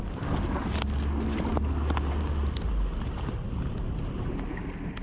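Twin outboard motors running with the boat underway, mixed with wind buffeting the microphone and water rushing in the wake. A few sharp clicks and rustles come from tackle being handled, in the first couple of seconds.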